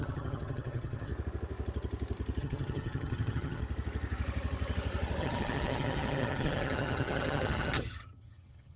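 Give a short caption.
A couple of clicks.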